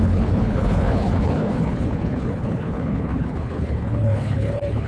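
A motor vehicle passing by: a low engine rumble under a broad hiss that swells about half a second in and then slowly fades.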